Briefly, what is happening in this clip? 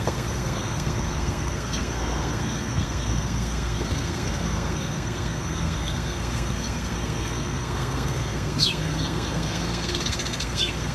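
Outdoor garden ambience: scattered short bird chirps over a steady high-pitched insect drone and a low background hum.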